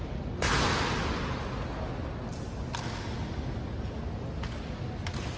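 A single sharp crack about half a second in, trailing off in a long echo, then a few faint clicks over steady background noise.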